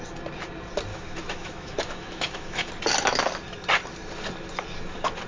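Scattered knocks, clicks and clunks of Fox ESS stackable battery modules being carried and set down onto a stack, with a brief louder scuffing sound a little past halfway.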